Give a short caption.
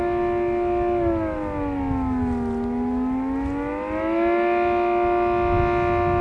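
Homemade dual-tone air raid siren, a fan rotor pulsing air through 10- and 6-slot rings so it sounds two pitches at once.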